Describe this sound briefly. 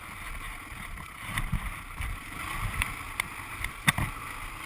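Dirt bike engine running at low revs on a rocky trail.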